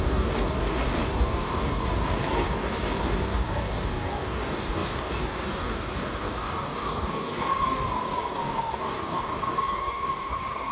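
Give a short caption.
Washington Metro Red Line subway trains pulling into underground stations.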